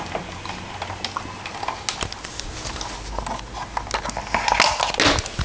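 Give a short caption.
Small clicks, taps and rubbing from hands working inside an unplugged VHS recorder, wiping the heads with an alcohol-dampened cotton swab.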